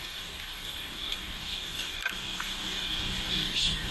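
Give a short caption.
Forest ambience: a steady high-pitched insect drone.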